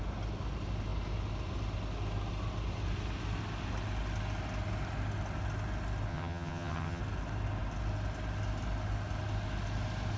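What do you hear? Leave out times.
Steady rain falling on a wet city street, an even hiss, over the low steady hum of a vehicle engine idling close by.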